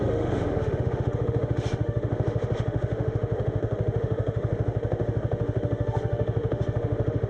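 KTM RC 125's single-cylinder four-stroke engine settling from a rev, then idling steadily with an even, fast beat.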